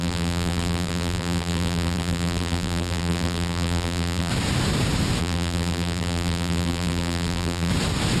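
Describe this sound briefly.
Steady rush of airflow buffeting the microphone of a camera mounted on a glider's wing in flight. The noise is heaviest in the low end, with a hiss above it, and stays even throughout.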